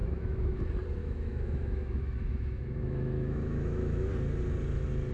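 Dual-sport motorcycle engine running at low revs as the bike slows to a crawl, a steady low rumble with a held engine note.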